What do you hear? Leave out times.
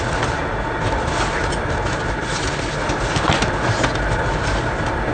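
Handling sounds as a leather vest is trimmed with small scissors and shifted into place under a sewing machine: scattered sharp clicks and snips.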